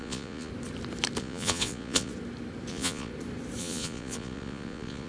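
Donruss football trading cards being handled and flipped through by hand: a scattering of light clicks from card edges and one brief sliding rustle a little before the end, over a faint steady hum.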